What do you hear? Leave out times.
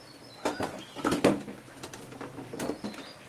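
Hollow plastic knocks and rattles from a plastic open flush cistern being handled and tilted while its flush handle and siphon fittings are pushed into place.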